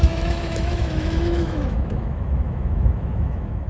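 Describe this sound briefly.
Electric whine of an RC crawler's Hobbywing Fusion Pro brushless motor as the truck creeps over asphalt over a steady low rumble.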